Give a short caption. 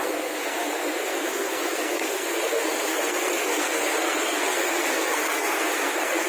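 Steady rush of a rocky jungle river flowing over stones.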